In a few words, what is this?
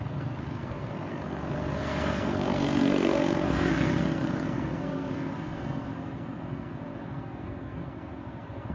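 motorcycle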